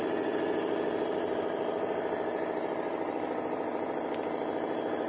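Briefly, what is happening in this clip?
Motor of a handmade RC truck running.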